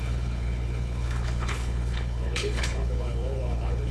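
Steady low electrical hum, with a few brief rustles and one sharp click about two and a half seconds in as a printed paper sheet is handled and set down.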